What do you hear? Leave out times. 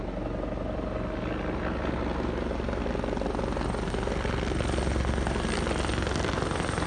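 Emergency rescue helicopter flying low overhead, its rotor blades chopping steadily.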